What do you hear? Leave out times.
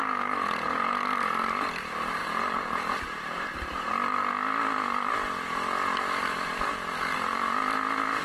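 Off-road dirt bike engine running hard, heard from the rider's helmet camera, its revs rising and falling as the throttle opens and closes.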